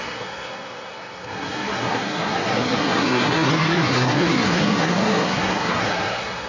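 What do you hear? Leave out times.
A motor vehicle passing by.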